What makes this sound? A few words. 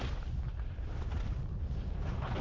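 skis on snow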